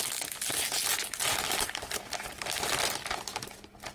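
Crinkling and crackling of a plastic potato-chip bag as it is pulled open and handled, dying away near the end.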